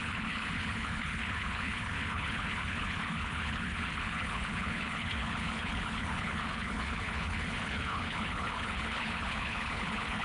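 ROPA Maus 5 sugar-beet cleaner-loader working at the clamp: a steady low machine rumble under a dense, continuous crackle and rattle of beet tumbling along the pick-up and loading conveyor.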